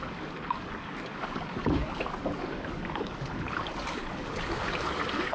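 Water trickling and dripping around a kayak as it glides through calm water, with small splashes and ticks throughout. About one and a half seconds in comes a single loud thump.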